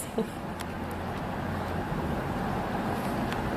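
A steady rushing background noise that grows slightly louder toward the end.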